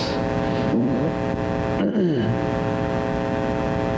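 A steady buzzing hum of several even tones, with two brief falling glides in pitch about one and two seconds in.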